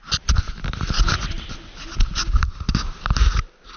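Handling noise from a camera being picked up and repositioned: irregular rubbing and scraping against the microphone, broken by many sharp knocks and several heavy thumps.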